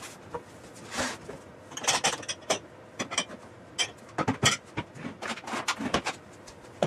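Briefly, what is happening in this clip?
Kitchen handling sounds.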